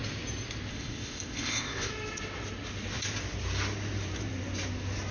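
Sharp small clicks from hands handling a plastic wiring connector on a motorcycle's wiring harness, one clearly louder about two and a half seconds in, over a steady low hum.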